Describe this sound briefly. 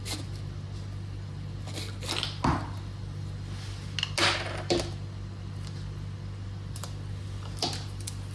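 A few sharp knocks and clicks from objects being handled, scattered and irregular.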